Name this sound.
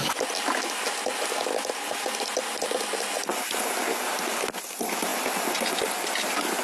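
glass scraping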